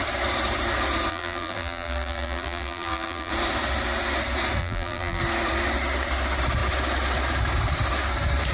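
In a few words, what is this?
power tool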